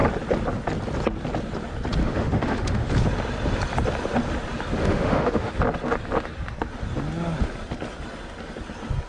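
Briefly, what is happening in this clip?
Electric mountain bike rattling and knocking as it rolls down a steep, rooty dirt trail, tyres rumbling over roots and soil.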